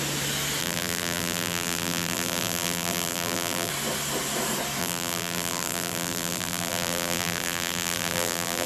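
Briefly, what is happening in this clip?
Self-service car wash pressure washer rinsing a car with plain water: the high-pressure jet hisses steadily as it strikes the body panels, with a steady low hum underneath.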